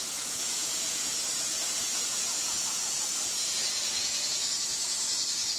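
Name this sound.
hiss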